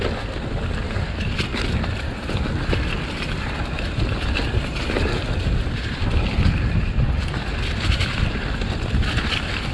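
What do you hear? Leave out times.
Wind buffeting the microphone on a bike descending a leafy, loose trail, with tyres rolling through leaves and frequent short rattles and knocks from the bike over the ground.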